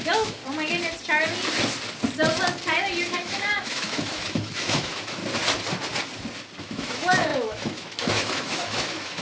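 Brown kraft wrapping paper being torn and ripped off gift boxes in quick, repeated rips and crinkles, with girls' excited voices laughing and squealing over it.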